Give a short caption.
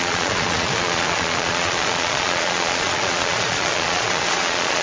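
Heavy rain pouring steadily during a thunderstorm.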